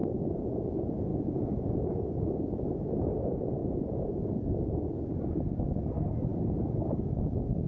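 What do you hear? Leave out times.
Wind buffeting the camera microphone on an open boat at sea: a steady low rumble that rises and falls, with no clear engine tone.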